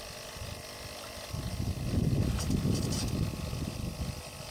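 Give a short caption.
Tassimo pod machine brewing: its pump runs with a steady hum as hot water streams into a paper cup.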